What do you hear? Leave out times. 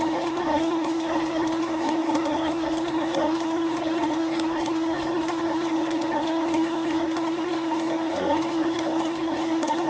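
Thiel Duplex 158 milling machine running with a Wohlhaupter UPA5 facing and boring head turning, taking a final light facing cut across a plastic bearing seat: a steady machine hum with a fast, even ticking.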